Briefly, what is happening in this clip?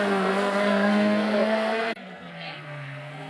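Rally car engines revving hard through a bend, the note climbing and falling steeply again and again as the drivers change gear and come off and back onto the throttle. Four short passes by different cars follow each other.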